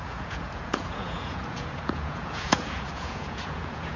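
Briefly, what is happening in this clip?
Tennis ball struck by rackets in a rally.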